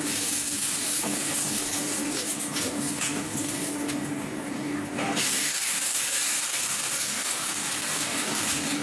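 Hot water poured into a wok of hot oil over a gas flame, hissing and sizzling; the hiss starts about half a second in and grows stronger about five and a half seconds in. Scattered clinks of utensils, over a steady low hum.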